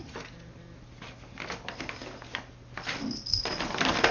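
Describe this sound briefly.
A paper shopping bag crinkling and rustling in irregular bursts as two cats wrestle in and on it.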